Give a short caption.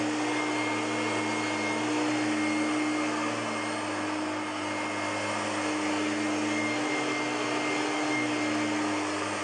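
1991 Kenmore heavy-duty twin-fan upright vacuum cleaner running steadily while pushed back and forth over carpet, a constant motor hum with a steady whine over the airflow. It is fitted with a bad drive belt, which the owner thinks may be one that is too large.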